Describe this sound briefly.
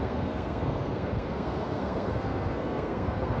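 Ocean surf: a steady rush of waves breaking offshore and washing up onto a sandy beach, with a deep rumble underneath.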